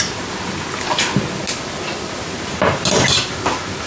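Metal fork clinking and scraping against the inside of a pressure cooker pot while prodding cooked pork hocks in broth: a few light, separate clinks, with a quick cluster about three seconds in.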